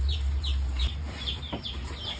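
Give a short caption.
Birds chirping.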